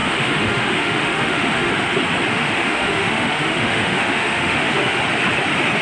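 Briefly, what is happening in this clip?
Waterfall and rapids rushing over rocks: a loud, steady hiss of falling and tumbling water.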